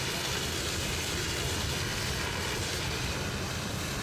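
Fire hose nozzle spraying a steady water jet onto a burning building: an even rushing hiss.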